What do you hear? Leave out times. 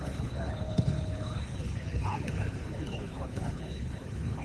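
Outdoor football game: distant players' voices and shouts over a steady low traffic rumble.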